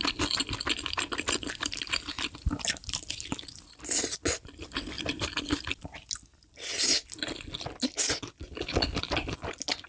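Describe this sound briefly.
Close-miked eating: crisp, saucy fried chicken drumsticks wrapped in noodles, bitten and chewed in big mouthfuls, with dense wet crunching and chewing. There are a few short pauses between bites.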